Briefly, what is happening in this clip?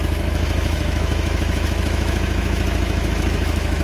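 Engine of a JCB machine idling steadily, with an even beat.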